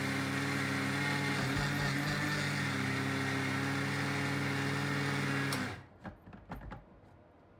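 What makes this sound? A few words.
electric grinder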